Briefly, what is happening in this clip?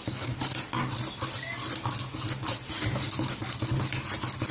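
A utensil stirring a wet mix of beaten egg, corned beef and cornstarch in a bowl, with quick, irregular clicks and taps against the bowl.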